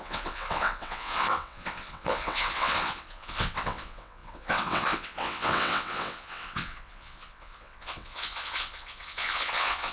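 A cardboard trading-card hobby box being torn open and its sealed foil card packs handled, with irregular crinkling, rustling and tearing. Near the end a foil pack's wrapper is ripped open.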